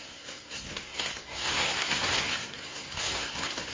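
Packing paper crinkling and rustling as it is pulled out of a shipping box, an uneven crackle that swells about a second in and keeps going.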